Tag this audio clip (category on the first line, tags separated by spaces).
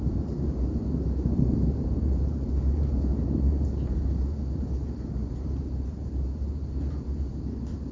Sound effects > Natural elements and explosions
background thunder ambience overlay distant crickets rumble Phone-recording